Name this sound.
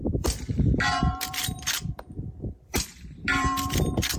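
shotgun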